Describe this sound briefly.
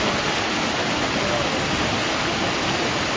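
Steady rush of running water, with faint chatter of visitors underneath.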